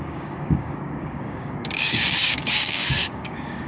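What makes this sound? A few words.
fishing reel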